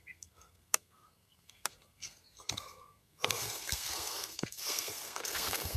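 A few soft clicks, then a bit past halfway a steady rustling of dry grass and handled gear as the scoped air rifle is swung about, with a couple of low thumps near the end.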